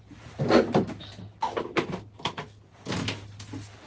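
Drawers of a dresser being opened and their contents rummaged through: a series of soft knocks and clatters, the loudest about a second in.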